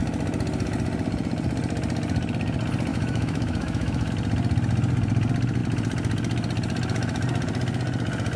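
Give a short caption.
Two-wheel hand tractor (rice-paddy power tiller) with its single-cylinder diesel engine running steadily under load as it ploughs a flooded paddy.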